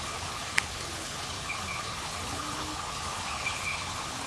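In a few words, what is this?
outdoor ambience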